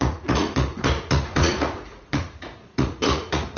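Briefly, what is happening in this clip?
Hammer striking a plaster wall in demolition.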